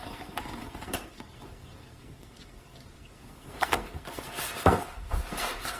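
A hardcover picture book being handled: quiet at first, then paper rustles and knocks from about four seconds in, with a soft thump near five seconds.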